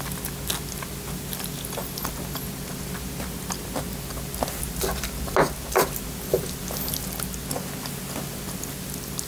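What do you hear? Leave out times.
Eating sounds: wooden chopsticks clicking against plates and bowls, with chewing and crunching of food.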